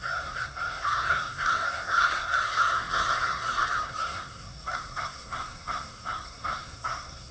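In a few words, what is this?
bird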